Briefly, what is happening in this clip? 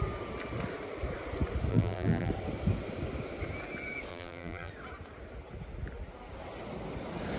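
Outdoor wind on the microphone and the wash of surf from the bay below, swelling and easing.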